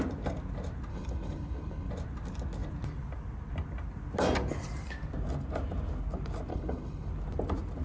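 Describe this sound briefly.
Scattered clicks and taps of an insulated screwdriver and metal ring lugs on a terminal block as power cables are fastened down.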